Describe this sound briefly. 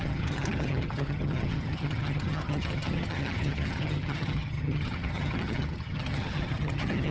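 Commencal Meta Power 29 electric mountain bike descending rough singletrack at speed: tyres and frame rattling over dirt and stones, with wind buffeting the camera's microphone.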